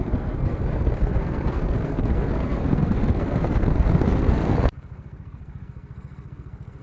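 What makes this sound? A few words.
motorcycle engine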